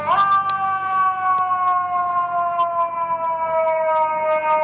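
Fire engine's mechanical siren, pushed up in pitch briefly just after the start and then slowly winding down.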